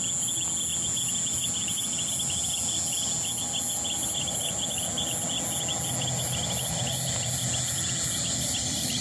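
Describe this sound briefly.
Insects chirping in steady, fast-pulsing trills at two high pitches over a constant high whine.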